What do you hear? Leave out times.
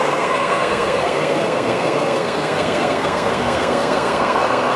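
Radio-controlled model trucks and machines running on their electric drives, making a steady whine of motors and gearboxes whose pitch wavers up and down with speed.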